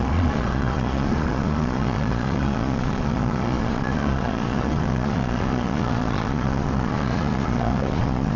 Madison Ave, Bldg V - Sunny afternoon on the back porch
that's not my name